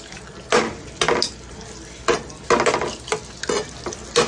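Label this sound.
spoon in pan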